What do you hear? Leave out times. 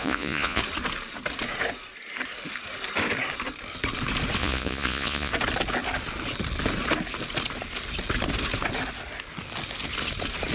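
Mountain bike clattering over a rocky trail: irregular knocks and rattles from the tyres on rock, the chain and the frame.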